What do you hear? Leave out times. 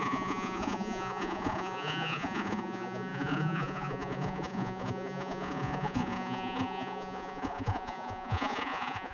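Rally car engine under hard driving, its pitch repeatedly climbing and dropping as it accelerates, shifts gear and lifts off for corners.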